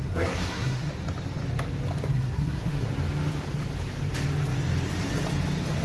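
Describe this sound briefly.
A steady low hum underneath the unpacking of a rim lock: a cardboard box being opened and the lock pulled from its plastic bag.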